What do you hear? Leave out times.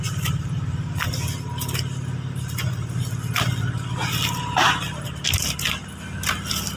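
Footsteps on dry leaf litter: scattered crackles and sharp ticks at an uneven pace, over a faint steady low hum.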